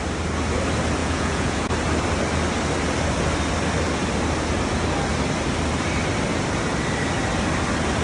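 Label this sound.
rushing noise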